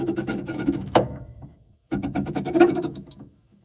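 A car door's manual window regulator is cranked, and the glass scrapes and grinds along its channel in two runs with a short pause between them. A brief squeak comes about a second in. The winding is a little rough.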